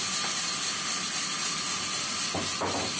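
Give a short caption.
Large industrial band saw running and ripping timber, a steady hissing saw noise with a faint steady tone.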